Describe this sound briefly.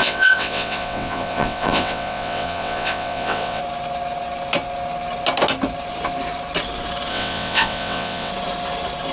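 A hand-held turning tool cutting a spinning wooden blank on an electric lathe: a steady, even scraping of shavings coming off, in two long passes with a brief break between them.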